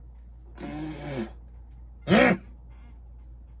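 Two short wordless vocal sounds from a person: a breathy one about a second in, then a louder, shorter one that rises and falls in pitch.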